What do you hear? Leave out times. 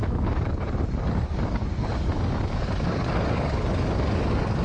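Onboard sound of a Sodi RT8 rental kart at racing speed: steady wind buffeting on the microphone over the kart's engine running under load.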